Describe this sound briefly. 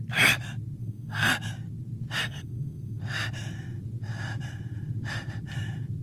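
A man's faint, effortful gasps and panting from straining hard.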